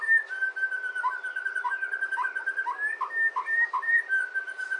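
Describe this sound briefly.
White-rumped shama singing.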